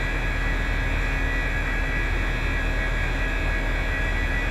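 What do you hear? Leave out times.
Steady, unchanging room hum: a low electrical-sounding hum with a faint high whine over it.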